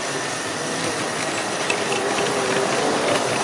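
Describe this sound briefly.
Electric model railway trains running on the track: a steady motor hum and the rolling noise of wheels on rail.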